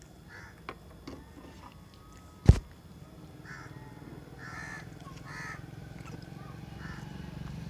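Crows cawing, a series of short calls from about three and a half seconds in, with one sharp knock about two and a half seconds in.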